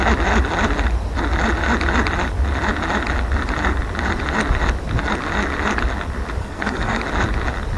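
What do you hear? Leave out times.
Daiwa Millionaire ST-1000, a small round vintage baitcasting reel, cranked steadily to retrieve a spinner: a running gear whir of fast ticks that eases off briefly a few times, over a low rumble of wind on the microphone.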